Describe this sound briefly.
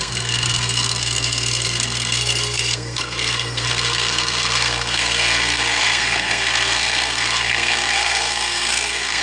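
A small bench grinder runs with a steady motor hum while a metal bicycle part is pressed against its wheel, making a continuous grinding rasp. The part is being ground down by about a millimetre so it will slide into the fork.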